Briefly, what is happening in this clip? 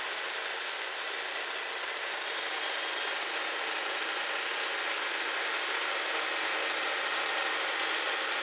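Wood-Mizer LT40 band sawmill's engine running at idle.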